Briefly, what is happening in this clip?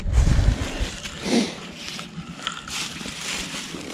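Rustling and scuffing of boots and gear in dry, matted grass.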